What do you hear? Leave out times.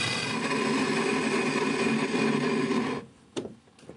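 Ice yacht runners rumbling and scraping over the ice at speed, a rough rattling noise full of small clicks.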